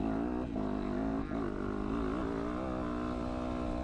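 A 2020 Yamaha YZ450F's single-cylinder four-stroke engine, with an Akrapovic titanium exhaust, pulling hard under load on a motocross track. The revs rise and fall, with brief throttle cuts about half a second and one and a half seconds in, then hold steady for the last couple of seconds.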